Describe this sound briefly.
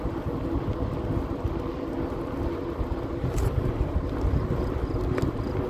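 Bicycle riding along an asphalt path: steady tyre and wind noise with a faint low hum underneath.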